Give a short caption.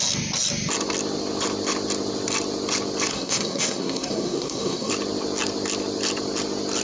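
Ratcheting hand screwdriver driving a wood screw into a timber post.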